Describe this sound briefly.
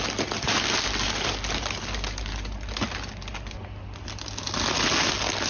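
Clear plastic packaging bag around a plush cushion crinkling and rustling as it is handled and opened, in irregular bursts with a couple of brief lulls.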